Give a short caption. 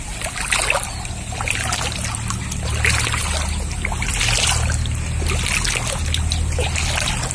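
Shallow muddy floodwater trickling and sloshing, with irregular rustles and splashes at an uneven pace, over a low steady rumble.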